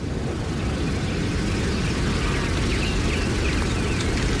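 Steady outdoor background noise, a low rumble with hiss, swelling slightly over the first second. Faint bird chirps come in the middle.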